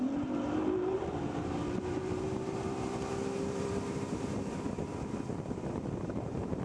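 Bass boat's outboard motor revving up as the boat accelerates. Its pitch climbs over the first second and a half, then holds steady over a constant rushing noise.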